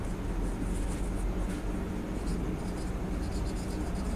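Marker writing on a whiteboard: faint, irregular strokes and light squeaks as the words are written, over a low steady hum.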